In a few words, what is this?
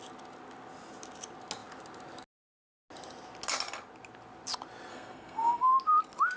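whistling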